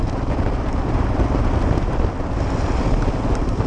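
Steady rushing wind buffeting the microphone of a moving motorcycle, a loud rumbling noise heaviest in the low end.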